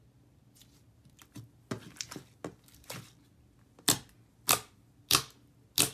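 Fingers pressing and folding a thick, creamy, semi-glossy clicky slime, giving a run of sharp clicks and pops that start about half a second in. The clicks grow louder, ending in four strong ones about two-thirds of a second apart.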